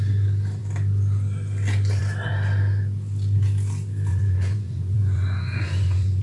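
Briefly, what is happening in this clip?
Small clicks and scrapes of a knife and hands working a rabbit carcass on a marble counter.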